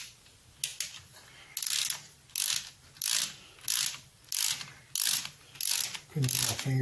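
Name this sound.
ratchet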